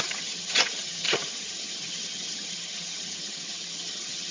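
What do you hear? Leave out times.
Shower spray hissing steadily.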